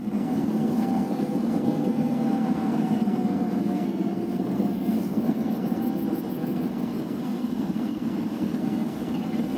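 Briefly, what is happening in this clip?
Car engine running while driving, heard from inside the cabin, its pitch drifting slowly up and down with road speed.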